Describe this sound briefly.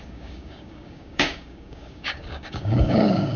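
Two dogs tugging over a plush toy: panting.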